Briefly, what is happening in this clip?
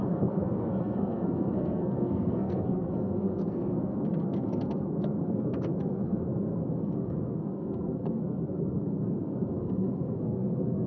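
Dump truck engine and road noise while driving, steady with a low hum.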